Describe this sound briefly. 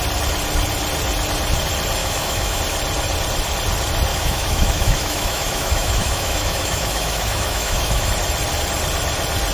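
2003 Toyota Camry engine idling steadily, warming up after a coolant refill so the thermostat opens.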